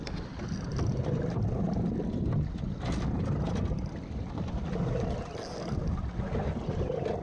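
Small fishing boat at sea: a steady low rumble with water noise and wind buffeting the microphone, and a few short knocks about two to three seconds in.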